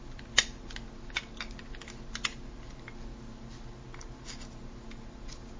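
Scattered light clicks and taps of a Weiser deadbolt's metal cover and housing being handled and fitted together, at an irregular pace of a few a second at most.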